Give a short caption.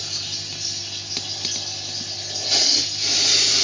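Handheld camera being handled and repositioned.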